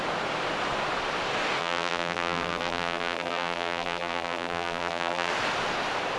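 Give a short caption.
Surf breaking and washing ashore.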